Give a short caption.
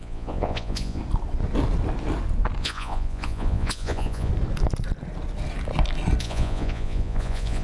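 Close-miked biting and chewing of a flaky pastry cake topped with black sesame, with repeated crisp crunches of the crust.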